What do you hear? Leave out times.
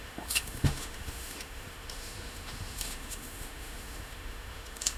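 Close-miked chewing of a soft-bread turkey and mayo sandwich.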